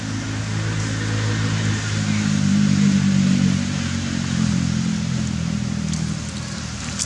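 A motor vehicle's engine running steadily off to one side, growing louder about one and a half to two and a half seconds in and then easing off as it passes.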